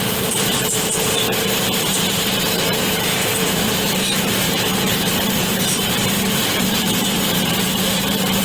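Steady running noise of a Shinkansen bullet train at speed, heard inside the passenger cabin: an even hiss with a constant low hum.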